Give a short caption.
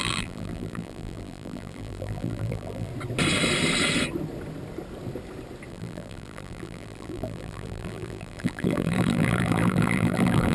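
Scuba diver breathing underwater through a regulator.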